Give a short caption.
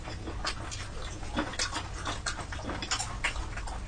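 Close-miked eating sounds of a person chewing a braised pork and glass-noodle stew: irregular wet chewing, lip smacks and mouth clicks, with a couple of louder smacks. A low steady hum runs underneath.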